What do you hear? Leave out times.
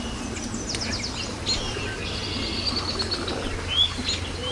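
Small birds chirping on and off in short, high calls, with clicks and rustles of rose-bush twigs being handled as rose hips are picked, and a few dull knocks.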